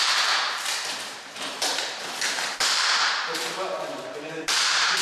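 Clear plastic wrapping being pulled off a framed painting in three sudden rustling swishes, each fading over about a second.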